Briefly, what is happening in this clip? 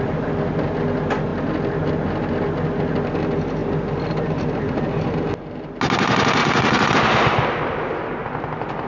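An Oshkosh JLTV's diesel engine running steadily.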